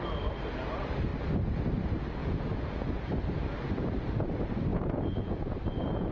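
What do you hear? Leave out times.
Construction machinery on a river piling site running steadily.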